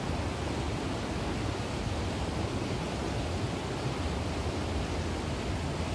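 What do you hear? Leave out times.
White water rushing down a stepped concrete channel, tumbling over a series of low steps. It makes a loud, steady, unbroken rush of water.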